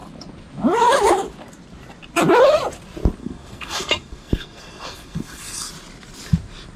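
Zipper of a soft gun case pulled open in two long strokes about a second and a half apart, each sliding up in pitch, followed by a few light knocks and rustling as the shotgun is lifted out of the case.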